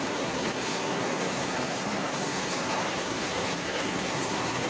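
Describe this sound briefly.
Wood-shaving drying line machinery running: a loud, steady, dense mechanical noise with a faint hum under it.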